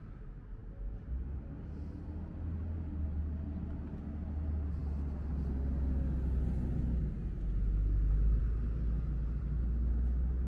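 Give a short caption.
Street traffic at a town intersection.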